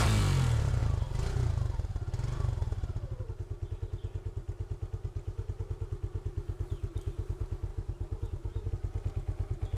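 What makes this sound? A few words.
motorcycle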